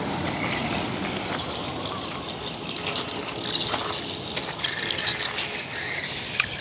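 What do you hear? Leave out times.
Footsteps crunching over crushed-stone gravel, with scattered small clicks, over a steady high hiss outdoors.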